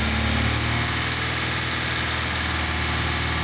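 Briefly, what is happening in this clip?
Car engine idling steadily, heard up close at the front of the engine bay, with the power-steering, water-pump and A/C belts removed; the abnormal noise it had been making has stopped.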